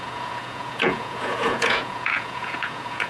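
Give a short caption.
Hand handling of hard plastic parts and a screwdriver.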